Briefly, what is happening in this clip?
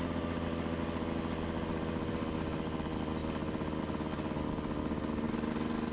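Dirt bike engine running under the rider at a steady cruising speed.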